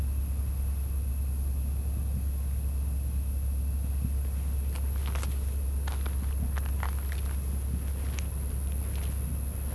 R. das Portas, Portugal - Insects at night
Braga, Portugal, 2 August 2022